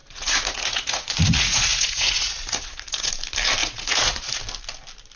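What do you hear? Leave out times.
Trading-card pack wrappers being torn open and crinkled while cards are handled, an irregular rustling with a few dull bumps.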